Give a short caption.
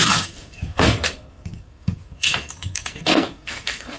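DeWalt cordless drill running on a gas valve's fasteners in short trigger bursts.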